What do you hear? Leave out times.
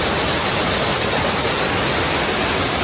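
Rushing white water of a mountain stream cascading over boulders: a steady, even rush of water.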